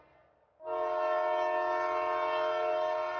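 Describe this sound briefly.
A locomotive horn sounding a chord of several notes.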